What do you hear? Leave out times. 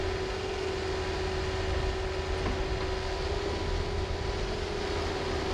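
Takeuchi TB260 mini excavator's diesel engine running steadily up close while the machine digs, a constant low drone with a steady humming tone over it.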